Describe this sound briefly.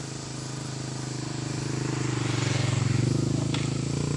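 A motor vehicle's engine passing by.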